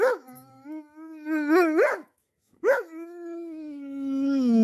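Dog howling: two short yelping notes, then a long wavering howl that rises at its end. After a brief pause comes a second long howl that slides down in pitch and holds steady.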